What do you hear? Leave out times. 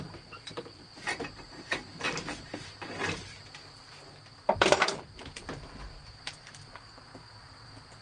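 Plastic clicks, knocks and rattles of a car's interior door trim panel being pried loose and pulled away from the door.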